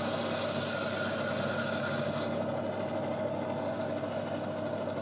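Gryphon diamond bandsaw running steadily with its blade cutting through the stony skeleton of a Lobophyllia coral. The higher cutting noise stops abruptly about two and a half seconds in as the small piece comes free, and the saw's motor hum carries on unloaded.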